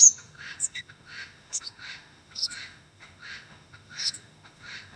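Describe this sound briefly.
Male scarlet-headed flowerpecker (kemade) in breeding condition, calling.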